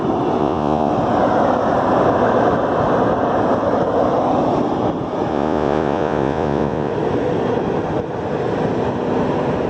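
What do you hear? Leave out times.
Evoquip Bison 280 tracked jaw crusher running.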